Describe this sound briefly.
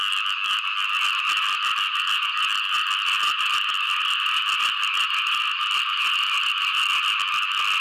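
A dense chorus of khiat i-mo frogs giving rapid, pulsing mating calls after rain, unbroken except for two brief dips.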